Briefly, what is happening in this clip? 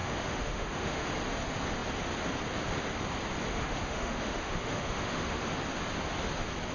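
Swollen, muddy river rapids on the James River: fast water rushing and breaking over rocks and standing waves in a steady, even roar.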